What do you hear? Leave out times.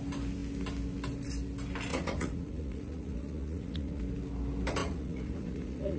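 Metal spatulas clacking and scraping on a teppanyaki griddle, with sharp clacks in clusters, while fried rice sizzles on the hot plate over a steady hum.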